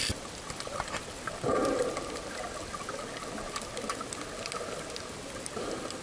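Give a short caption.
Underwater sound around a diving snorkeler: churning water at the surface cuts off suddenly as he goes under.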